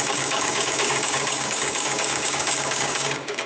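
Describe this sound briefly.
A HIGHTEX 7273PLK automated heavy-duty pattern sewing machine runs fast and steady, stitching through thick harness webbing.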